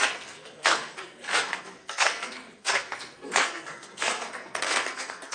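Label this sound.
clapping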